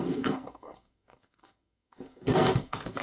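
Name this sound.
plastic packaging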